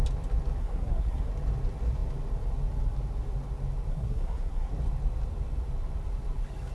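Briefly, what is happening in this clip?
Car driving on a fresh asphalt road, heard from inside the cabin: a steady low rumble of engine and tyres.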